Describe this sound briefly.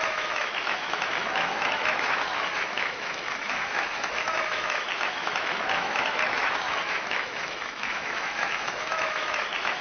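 Crowd applauding steadily, a dense patter of many hands clapping.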